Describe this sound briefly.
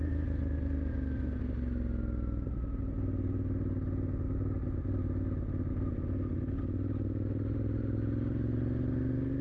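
Motorcycle engine heard from the saddle while riding.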